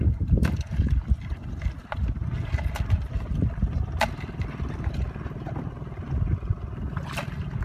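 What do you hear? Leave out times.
Crabs being picked out of a muddy pit trap and dropped into a plastic bucket.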